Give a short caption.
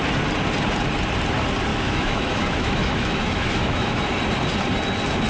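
New Holland 570 small square baler and its Case IH Maxxum 5140 tractor at work baling hay, heard from the hay wagon hitched behind them. There is a steady, loud mechanical clatter of the machinery and the wagon's steel rack.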